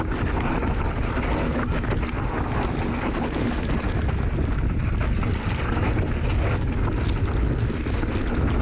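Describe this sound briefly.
A mountain bike rattling down a rocky, overgrown singletrack, with wind rushing over the camera microphone and brush scraping past the bars.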